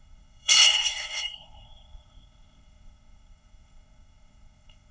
METLImpt Sai Weapon Foley Scrape, Ring
I recorded my Sai to get a variety of metal impacts, tones, rings, clangs and scrapes.
impact, metal